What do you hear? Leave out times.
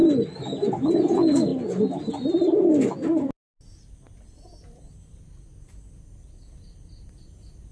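Domestic pigeons cooing over and over, with higher chirps of small birds behind them.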